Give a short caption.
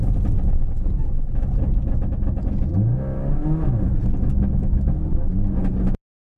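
Subaru Impreza WRX rally car heard from inside the cabin, driven hard over a rough gravel road.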